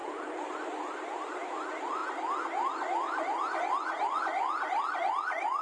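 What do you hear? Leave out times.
Road traffic noise from the busy road below.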